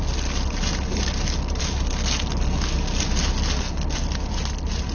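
Plastic packaging crinkling and rustling as it is handled and squeezed, a dense run of quick crackles.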